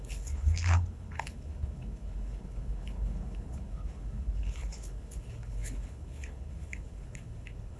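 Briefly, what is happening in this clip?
Mundial 722 stainless-steel cuticle nippers snipping cuticle skin around a little toenail.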